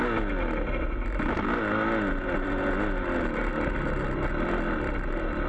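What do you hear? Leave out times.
Dirt bike engine heard close up from the bike, revving up and dropping off again and again as the rider works the throttle and gears through the track's jumps and turns.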